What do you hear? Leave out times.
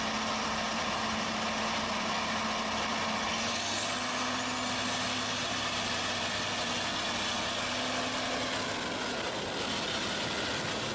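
Large four-wheel-drive John Deere tractor's diesel engine running steadily under load as it pulls a planter.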